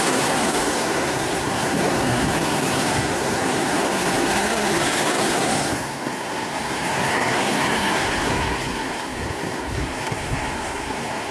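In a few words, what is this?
ocean waves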